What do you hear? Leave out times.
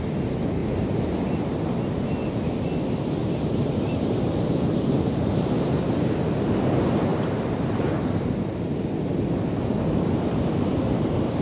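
Ocean surf breaking and washing up a sandy beach in a continuous rush that swells several times as waves crash.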